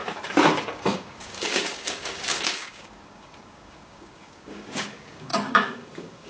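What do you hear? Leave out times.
Hands handling parts and tools.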